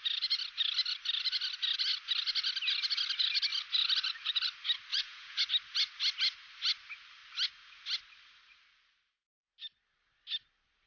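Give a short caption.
Little terns calling: fast, dense runs of short, sharp high calls.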